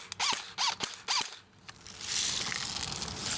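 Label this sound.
BB gun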